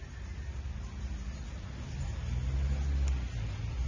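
Low rumble of a road vehicle's engine close by, swelling about halfway through.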